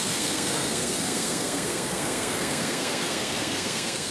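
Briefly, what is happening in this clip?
Pacific Ocean surf breaking and washing onto a beach: a steady hiss of waves that swells and ebbs.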